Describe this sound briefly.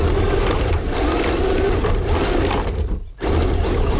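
Traxxas RC car running and turning on wet, gritty pavement, heard from a camera mounted on the car: a dense rumbling rush of tyres, drivetrain and buffeting wind on the microphone, with scattered ticks of grit.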